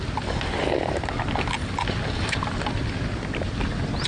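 King crab shell being snipped with kitchen scissors and broken apart by hand: an irregular series of sharp clicks and crunches.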